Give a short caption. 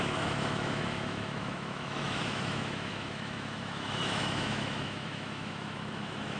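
Small single-cylinder motorcycle engine running under way, its pitch drifting up and down with the throttle.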